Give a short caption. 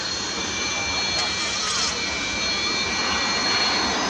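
Jet fighter flying past: a loud, steady rush of jet engine noise.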